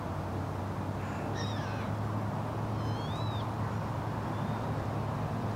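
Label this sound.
bird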